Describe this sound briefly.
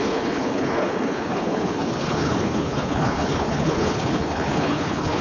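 Steady city road traffic: cars passing with a continuous hum of engines and tyres.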